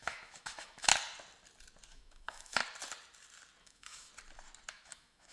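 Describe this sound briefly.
Plastic blister pack being pulled off its paper backing card by hand: a string of short paper rips and plastic crinkles.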